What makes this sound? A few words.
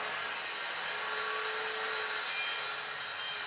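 circular saw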